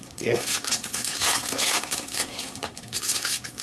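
Trading cards and their packaging being handled, with irregular crinkling and rustling.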